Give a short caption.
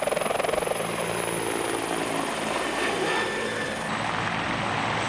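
Military helicopters, mainly CH-146 Griffons, running close by: a steady rotor beat under a high turbine whine.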